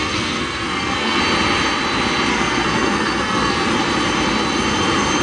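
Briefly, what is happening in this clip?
Boeing 747-400 freighter's four jet engines running at taxi power.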